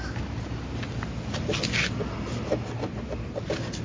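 Steady low outdoor rumble, with a few faint clicks and short high blips in the second half.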